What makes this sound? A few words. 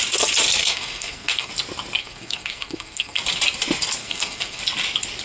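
candy wrapper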